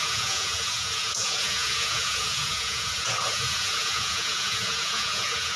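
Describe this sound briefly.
French beans sizzling steadily as they fry in a kadhai.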